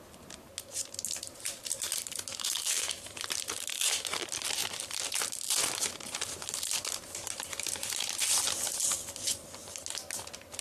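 Plastic packaging and protective film crinkling and tearing as it is peeled off a new e-reader and handled, in irregular crackles and rustles that start about half a second in.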